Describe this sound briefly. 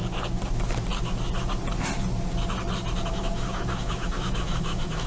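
Fine 14k gold nib of a Pelikan M400 fountain pen writing on Rhodia paper: faint, irregular scratching of pen strokes with small ticks, over a steady low hum.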